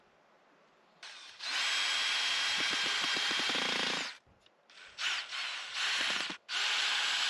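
Cordless drill driving screws into a wooden post: one long run of about three seconds, then three shorter bursts in quick succession.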